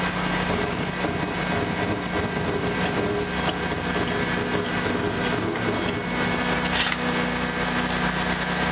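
Drilling-rig machinery running loudly and steadily: an engine drone with steady tones whose pitch shifts partway through, as the machinery takes load. A brief sharp noise cuts in about six and a half seconds in.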